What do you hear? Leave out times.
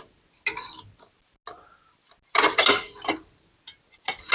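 Scattered light clicks and clinks of a lawn mower carburetor being worked onto the engine's intake over a screwdriver shaft: a few faint ticks.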